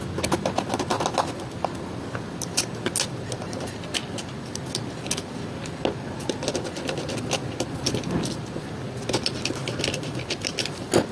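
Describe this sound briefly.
Scattered light clicks, taps and scrapes of an acrylic robot chassis and its small parts being handled by hand while a caster wheel bracket is fitted, with a few small clusters of knocks.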